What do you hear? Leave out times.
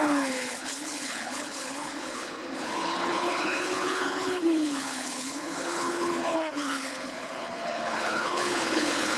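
Several historic 1970s Formula 1 cars with Cosworth DFV V8 engines racing past at full throttle. The engine pitch rises and falls again and again as the cars accelerate, downshift and pass, and one car's sound overlaps the next.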